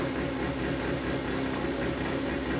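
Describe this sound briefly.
1987 Kawasaki X2's two-stroke twin engine idling steadily on its stand, fed by a garden hose for cooling water. It is on its first run after restoration and, in the owner's view, still needs carburettor tuning.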